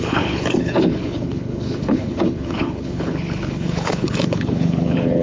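Short clicks and knocks of a porgy being handled and unhooked from a metal jig, over a steady motor hum that grows louder about four and a half seconds in.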